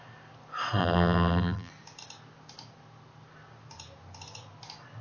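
A short held vocal hum, one steady pitch for about a second, then a scattering of computer mouse clicks, several in quick succession near the end.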